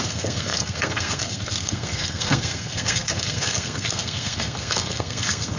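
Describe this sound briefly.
Several people's footsteps crunching irregularly through dry fallen leaves and grass.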